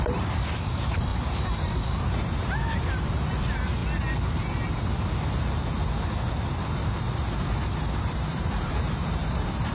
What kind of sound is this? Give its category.
Soundscapes > Nature